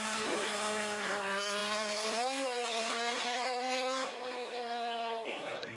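Race car engine held at high revs, its pitch rising slightly midway, then falling away in the last second or so.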